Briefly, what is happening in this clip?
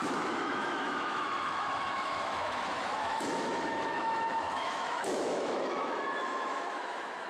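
Balloons popping one after another: about ten sharp bangs at irregular intervals as they are burst by being sat on. Underneath runs a crowd shouting and cheering.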